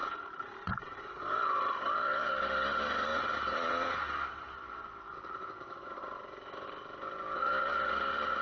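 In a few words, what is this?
dirt bike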